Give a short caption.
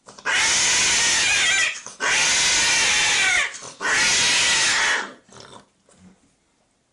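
Cats yowling.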